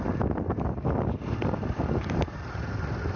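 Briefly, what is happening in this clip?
Motorcycle riding along a rough dirt track: wind buffeting the microphone over the running engine, with occasional knocks from bumps in the track.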